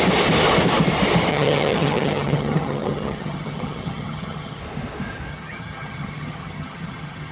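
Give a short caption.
ICF passenger coaches of an express train running past on the rails, a steady rumble with rapid wheel clatter.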